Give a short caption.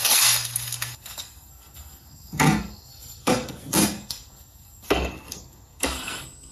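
Scattered clicks and knocks of gloved hands and tools on metal terminal hardware.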